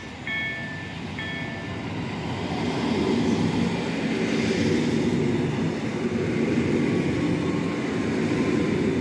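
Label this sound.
train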